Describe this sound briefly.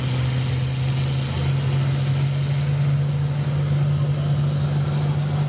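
International 1066 farm tractor's diesel engine running flat out under heavy load as it drags a pulling sled, with a high whine that climbs steadily in pitch.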